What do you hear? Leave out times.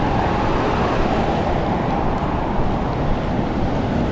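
Outdoor street ambience: a steady low rumble of road traffic mixed with wind buffeting a phone microphone, the loudness fluttering unevenly.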